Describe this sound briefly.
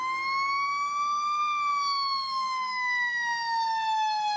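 Fire station alert tones: a low hum with a short high beep.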